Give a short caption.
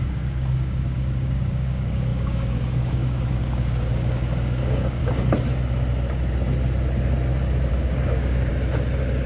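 A vehicle engine idling steadily.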